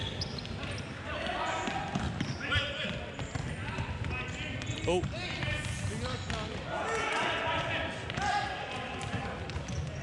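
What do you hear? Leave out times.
Futsal ball being kicked and bouncing on a hardwood sports-hall floor in a large hall, with repeated short thuds throughout. Indistinct voices of players calling out run through it.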